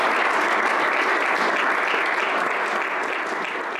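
Audience applauding, slowly fading away over the last couple of seconds.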